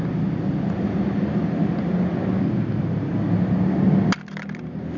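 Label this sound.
plastic toys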